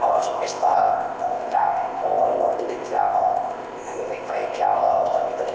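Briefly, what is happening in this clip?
Indistinct voices murmuring throughout, with many small, sharp clicks and ticks from copper winding wire being worked by hand into the slots of an electric motor's stator.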